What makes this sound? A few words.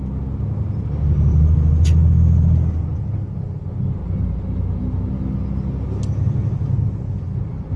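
truck engine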